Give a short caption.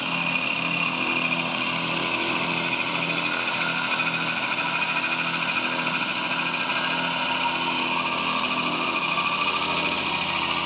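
Plate compactor running steadily, its small petrol engine and vibrating plate working over interlocking concrete paving blocks, with a regular pulsing hum.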